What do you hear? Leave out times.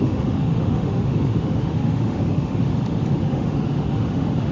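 Steady low cabin rumble of a Boeing 777-300ER on final approach: its GE90-115B engines and the airflow over the wing heard from inside the cabin, with an even level throughout.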